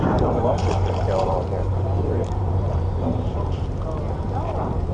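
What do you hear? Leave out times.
Fishing boat's engine running with a steady low hum, under the chatter of people aboard.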